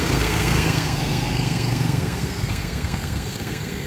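Freight train of oil tank wagons pulling away: a steady low rumble of the diesel locomotive and rolling stock, easing slightly near the end.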